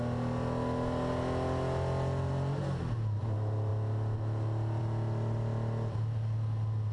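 The 1981 Porsche 911 SC's air-cooled flat-six is pulling hard under acceleration, heard from inside the cabin, its note rising steadily. About two and a half seconds in, an upshift drops the pitch, and the engine pulls again. The note changes once more near the end.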